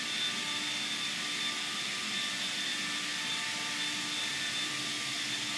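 Shop machinery running steadily: a motor whine with a thin high tone over an even rushing hiss, of the kind a shop vacuum or air blower makes.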